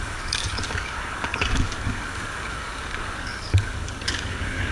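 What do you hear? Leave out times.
Bicycles rolling on an asphalt court, with a steady rumble of wind and tyre noise and scattered sharp clicks and knocks from the bikes and polo mallets.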